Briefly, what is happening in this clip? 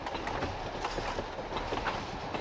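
Narrow-gauge steam locomotive, former Alaska Railroad 152, working along the track with a long passenger train: a steady, loud mix of steam exhaust and clattering wheels on the rails.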